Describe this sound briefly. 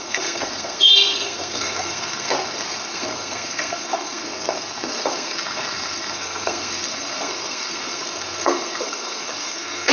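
Moong dal and vegetables sizzling in a non-stick kadai on a raised flame while a wooden spatula stirs them, scraping and knocking against the pan.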